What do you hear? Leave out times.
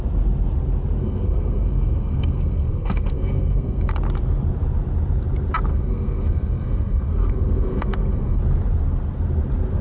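Car driving slowly, heard from inside the cabin: a steady low engine and road rumble.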